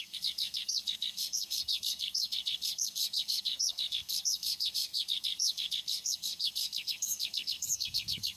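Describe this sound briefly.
Small birds chirping in a dense, continuous chorus of quick, short down-sweeping chirps.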